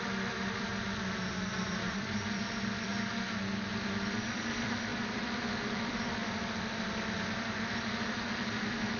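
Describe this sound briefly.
DJI F450 quadcopter's electric motors and propellers whining steadily.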